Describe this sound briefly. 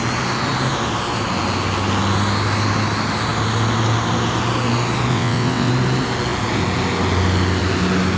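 Small DIY quadcopter's electric motors and propellers whirring as it hovers just above the ground under sonar altitude hold, the motor pitch wavering up and down as the flight controller keeps adjusting the motor speed.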